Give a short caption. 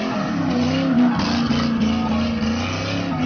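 Ford Mustang doing donuts: the engine revs up and down over and over with the rear tires squealing.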